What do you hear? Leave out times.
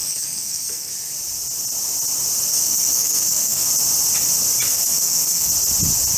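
Steady, shrill chorus of summer cicadas.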